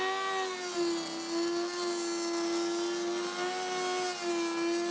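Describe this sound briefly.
Table-mounted plunge router spinning a groove cutter bit, milling a groove along a pallet plank: a high steady whine with a rasp of wood being cut. It comes on abruptly, and the pitch sags and wavers now and then as the plank is fed into the cutter.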